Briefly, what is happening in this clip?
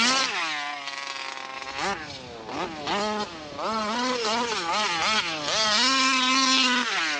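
Taylor RC 55cc two-stroke engine in a Losi 5ive-T 2.0 RC truck revving up and down over and over as it is driven, the pitch constantly rising and falling.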